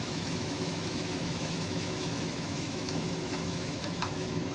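Chicken sizzling in a pan as coconut milk is poured over it, then stirred with a wooden spatula, with a few light knocks in the second half. A steady low hum runs underneath.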